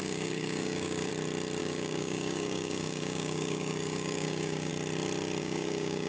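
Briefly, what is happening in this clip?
Cub Cadet 582 garden tractor's V-twin engine running hard at steady high revs while pulling a weight-transfer sled.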